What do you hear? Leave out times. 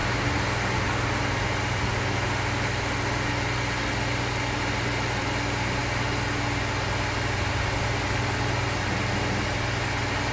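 A car passing by.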